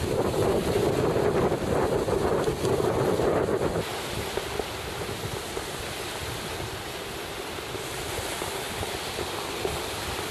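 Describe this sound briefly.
Wind buffeting the camera microphone in uneven gusts over the wash of surf on a windy beach.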